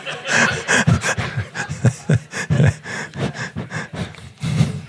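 A man breathing and murmuring close to a microphone in short, quick bursts, with no clear words.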